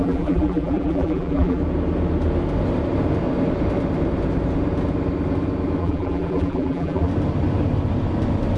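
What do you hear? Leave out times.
Setra S415NF city bus running on the road, heard from inside the passenger cabin: a steady low engine and road rumble.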